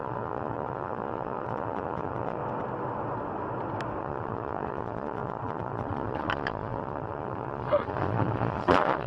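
Steady road and engine noise of a car driving, as heard by its dashcam inside the cabin. Near the end there are a few louder sharp sounds, the loudest a single thump about eight and a half seconds in.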